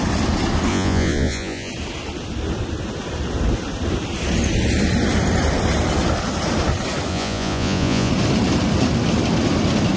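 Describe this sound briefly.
John Deere two-cylinder tractor running steadily under load while pulling a one-row corn picker, its running mixed with the picker's snapping rolls and ear elevator working.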